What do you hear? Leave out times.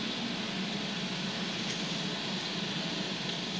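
Steady driving noise inside a car, played back from a videotape over courtroom speakers, with a few faint clicks.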